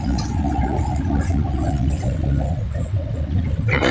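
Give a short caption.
Mobile crane's engine running steadily with a low rumble.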